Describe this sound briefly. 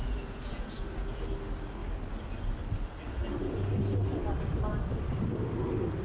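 Town street ambience: a car running close by with a steady low rumble.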